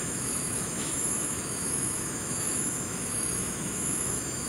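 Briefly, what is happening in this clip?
Insect chorus: a steady, high-pitched buzzing that pulses at an even rate.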